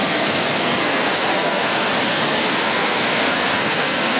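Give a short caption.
Water rushing through a dam's spillway gates into the river below: a steady, unbroken rush of white water.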